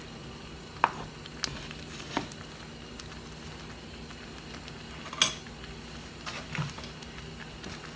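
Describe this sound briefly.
A spoon stirring a pot of gumbo, with soft scraping and scattered knocks of the spoon against the pot.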